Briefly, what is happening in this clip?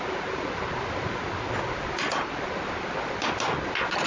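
Steel gears clinking against each other and a metal plate as they are picked up and set down.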